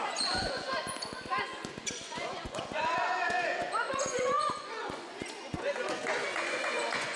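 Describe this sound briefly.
Basketball game in a gym: a basketball bouncing on the court amid indistinct shouts and calls from players, coaches and spectators, all echoing in a large hall.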